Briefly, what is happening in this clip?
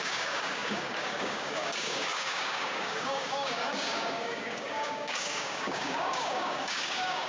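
Ice hockey game in play in an indoor rink: repeated thuds and knocks of the puck, sticks and players against the boards, with spectators' voices calling out.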